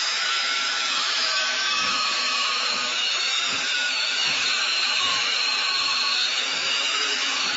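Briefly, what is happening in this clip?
Handheld power tool running continuously at high speed, a loud steady whine that drifts slightly in pitch as it works against the steel rebar.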